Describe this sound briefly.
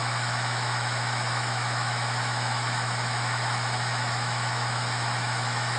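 Maxtor MaXLine Pro 500 (7H500F0) 7200 rpm 3.5-inch SATA hard drive running steadily at full speed. The spindle motor gives a constant low hum under an even airy whir from the spinning platters.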